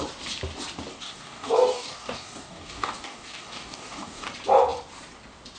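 Two short dog barks, about three seconds apart, with faint scuffling in between.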